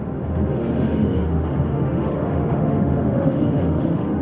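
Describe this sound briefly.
Steady low rumble of background noise, with faint short high chirps scattered through it.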